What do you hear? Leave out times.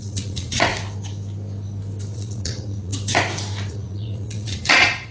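A chef's knife slicing raw potatoes into thin rounds on a wooden cutting board.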